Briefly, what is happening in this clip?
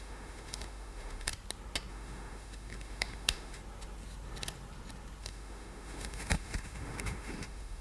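Small figurine handled in the fingers close to the microphone: an irregular run of soft, sharp clicks and light scratches.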